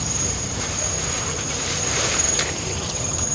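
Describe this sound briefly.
Insects singing a steady, high-pitched, unbroken trill.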